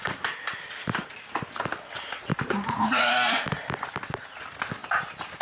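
A goat bleats once, a wavering call about two and a half seconds in, with scattered sharp clicks and taps around it.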